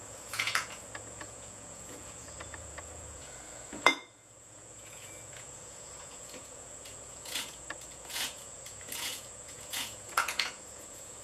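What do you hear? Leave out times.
Utility knife cutting and picking copper magnet wire out of a small microwave motor's winding: scattered light clicks and snaps.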